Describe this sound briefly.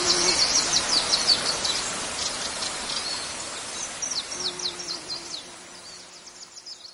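Outdoor field ambience: trains of rapid, high chirping from insects, with a low buzz that comes and goes.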